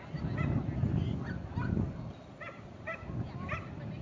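A dog barking repeatedly in short, high yips, about seven in four seconds, over a low rumbling noise that is loudest in the first two seconds.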